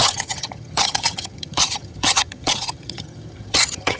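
A stone striking a Royal Enfield Bullet's round rear-view mirror housing, breaking it open. About seven sharp knocks come at uneven intervals.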